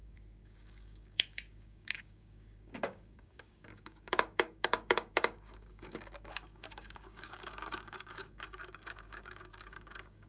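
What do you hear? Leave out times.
Glossy slime being squished and worked by hand, making bursts of sticky clicks and crackling pops that come and go, over a faint steady hum.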